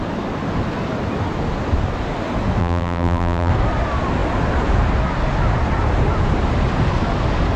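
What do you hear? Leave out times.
Surf washing onto the beach in a steady wash of noise, with wind buffeting the microphone in a low rumble.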